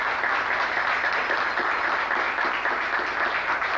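Audience applauding: many hands clapping at once, a dense steady patter.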